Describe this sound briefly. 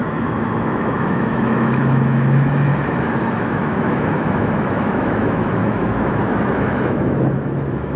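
Diesel engine of a black Peterbilt semi truck running as it drives past, together with general road-traffic noise.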